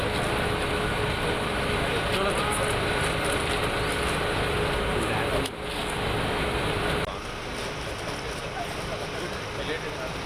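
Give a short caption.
Loud steady outdoor din of a running vehicle engine's rumble mixed with crowd chatter.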